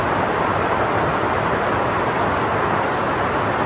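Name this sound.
rain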